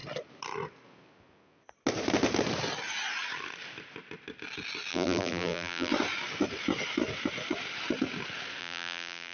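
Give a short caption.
Fireworks going off.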